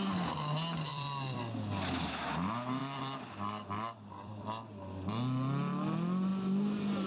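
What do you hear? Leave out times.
FSO Polonez Caro rally car's engine revving hard, its pitch climbing and falling again and again as it is driven through gravel corners.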